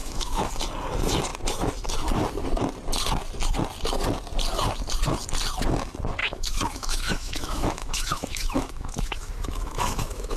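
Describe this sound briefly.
Close-miked crunching of matcha-coated ice being bitten and chewed: a dense, continuous run of sharp crunches.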